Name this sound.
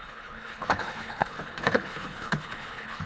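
toy washing machine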